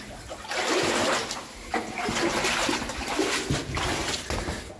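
Boots splashing and scuffing through shallow water and wet leaves on a concrete floor, with a few sharp knocks as the walker steps over stone blocks.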